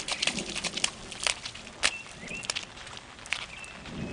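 A child's footsteps in sandals on wet pavement: irregular slapping, clicking steps, with one louder slap near the end.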